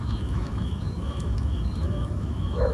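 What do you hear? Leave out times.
Sour Pop Rocks popping candy crackling faintly in a person's mouth.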